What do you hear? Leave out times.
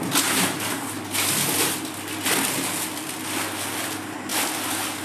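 Black plastic wrapping sheet being pulled off and crumpled by hand: a run of irregular crinkling rustles, over a steady low hum.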